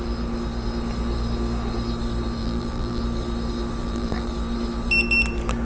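PCE-RT 2300 profilometer's motorized sensor drawing its diamond stylus across a roughness standard, heard as a faint steady electric hum. About five seconds in, the tester gives a brief series of high beeps as the measurement finishes.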